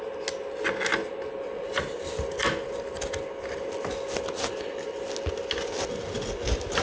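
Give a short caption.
Scattered clicks, taps and scrapes of a plastic tuning tool pushing and prying at a CB radio's front panel around the knob shafts, breaking the panel's seal.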